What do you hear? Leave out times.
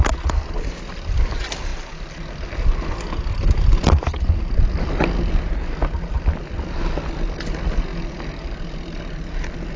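Specialized Rhyme plus-tyre full-suspension mountain bike riding down rocky dirt singletrack: steady tyre rumble and wind buffeting the handlebar camera's microphone, broken by repeated sharp clacks and rattles as the bike hits rocks.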